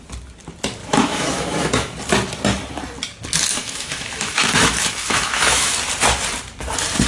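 Parcel packaging being torn open and crinkled by hand: irregular rustling with sharp crackles, starting about half a second in.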